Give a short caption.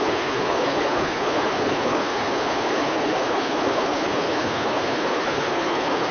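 Steady rushing roar of whitewater from a standing wave breaking in a river rapid, an even, unchanging wash of water noise.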